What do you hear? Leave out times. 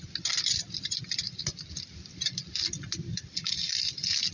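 Aluminium foil crinkling and crackling under a knife cutting a pork chop, with the knife's scrapes and clicks against the foil.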